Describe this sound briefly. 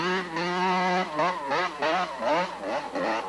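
Yamaha YZ250 two-stroke dirt bike engine revving up and down over and over while being ridden, its pitch rising and falling.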